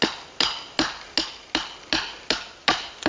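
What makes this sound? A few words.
knife chopping wood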